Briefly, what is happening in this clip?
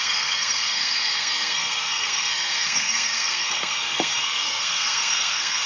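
Heat gun running to shrink plastic wrap over a round plastic container: a steady rush of blown air with a fan whine.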